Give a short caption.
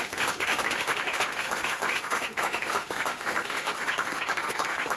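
Audience applauding.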